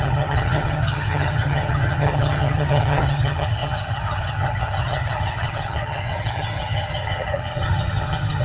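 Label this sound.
combine harvester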